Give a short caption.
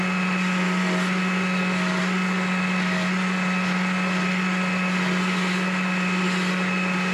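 Small gas chainsaw running at a steady high throttle, its chain cutting feather lines into a small wooden owl carving.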